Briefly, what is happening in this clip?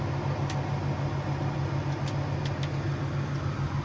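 Tractor engine running steadily under load, heard from inside the cab, while it powers a grain cart's unloading auger moving soybeans into a grain trailer.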